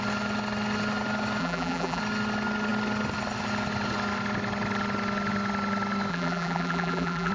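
A homemade single-seat helicopter running with its main rotor spinning: a steady engine hum with a higher whine over it, holding an even level throughout.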